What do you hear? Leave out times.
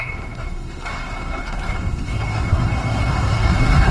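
Car-alarm siren chirps played through speakers on the cars' roofs.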